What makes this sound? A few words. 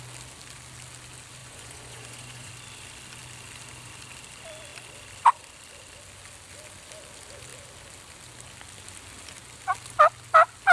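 turkey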